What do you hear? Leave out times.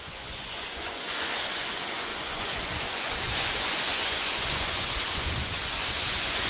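Small waves breaking and washing up a sandy beach.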